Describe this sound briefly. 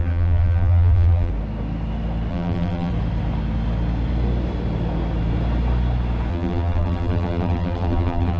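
A Kenworth W900L's Cummins ISX diesel engine running at low revs while the truck manoeuvres and backs up to a trailer. Its note steps up and down several times.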